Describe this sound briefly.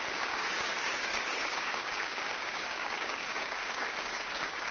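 A room full of people applauding steadily.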